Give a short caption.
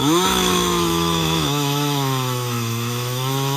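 Two-stroke chainsaw with a dull chain cross-cutting pine logs, revving high under load with the pitch sagging as it bites.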